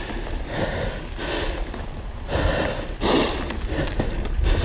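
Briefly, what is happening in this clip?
Mountain bike tyres rolling over a dirt trail strewn with dry fallen leaves: an irregular rustle and crunch with scattered louder surges.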